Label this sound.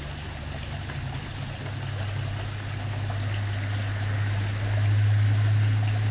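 water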